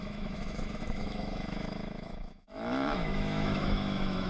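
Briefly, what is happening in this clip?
Enduro motorcycle engine running and revving, its pitch rising and falling with the throttle.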